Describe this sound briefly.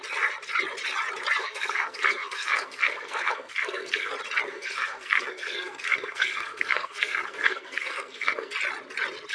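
Hand-milking a Holstein Friesian cow.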